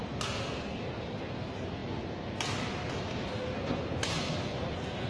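Badminton rackets striking a shuttlecock in a rally: three sharp hits a couple of seconds apart, over a steady hall background.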